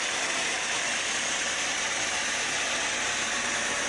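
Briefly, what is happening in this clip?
Band sawmill running steadily, its blade cutting through a young teak log over the drone of the mill's engine.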